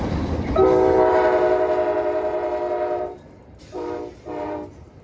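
Amtrak Downeaster locomotive sounding its multi-tone horn: one long blast, then two short ones, over a low rumble.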